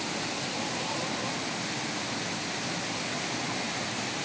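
Small waterfall pouring into a rocky pool: a steady rush of falling water.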